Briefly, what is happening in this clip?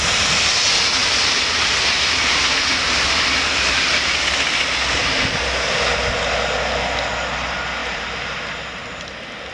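Passenger train passing at high speed.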